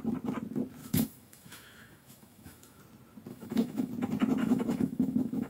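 Coin edge scratching the coating off a paper scratch-off lottery ticket in quick rasping strokes, in two spells with a quiet pause between. A sharp click about a second in and another near the end.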